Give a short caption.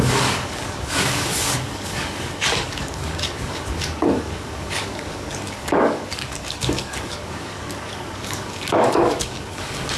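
Gloved hands kneading pide dough on a wooden worktop: irregular soft pats and knocks as the crumbly dough is pressed and gathered, with a few louder knocks.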